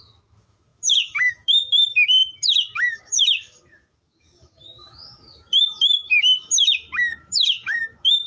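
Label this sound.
magpie-robin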